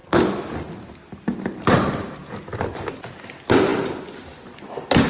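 A large cardboard box being handled and opened: four sharp thumps about one and a half to two seconds apart, each dying away quickly, with quieter rustling in between.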